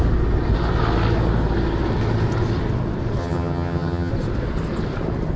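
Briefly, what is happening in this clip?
A steady, low engine-like drone mixed with wind noise on the microphone, with a few faint clicks.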